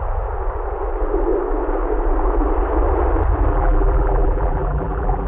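Simulated thunderstorm: a steady rain-like hiss over a low, continuous rumble of thunder.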